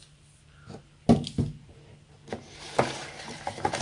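Phone box and its contents being handled: a sharp knock about a second in, a lighter tap, then rustling from about three seconds in.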